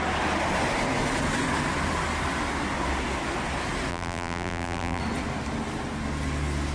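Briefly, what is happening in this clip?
A car passing on the wet street.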